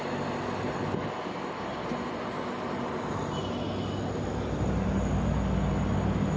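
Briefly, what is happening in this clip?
Indian Railways LHB passenger coaches rolling past a platform: a steady rush of wheel and running noise on the track.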